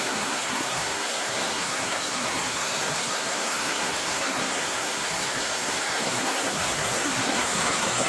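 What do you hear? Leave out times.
Steady rushing of a flowing stream.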